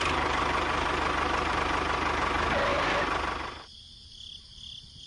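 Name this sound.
tractor engine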